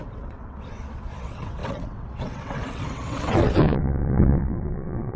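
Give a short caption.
Electric motor of a Traxxas Ford Fiesta rally RC car whining as the car drives over dirt.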